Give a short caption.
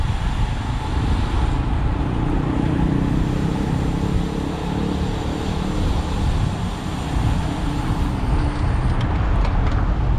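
Steady wind rush on a bicycle-mounted camera's microphone, with tyre and road noise, from riding at about 40 km/h in a road-bike group.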